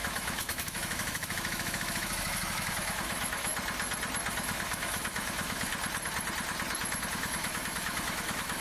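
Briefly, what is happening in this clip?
Small single-cylinder water-cooled diesel engine running steadily while driving a generator head, a continuous fast, even firing beat.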